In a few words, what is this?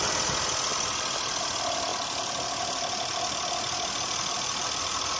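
car engine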